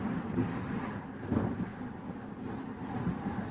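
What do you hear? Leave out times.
JR 209 series electric train running, heard from inside the carriage: a steady rumble of wheels on rail and running gear.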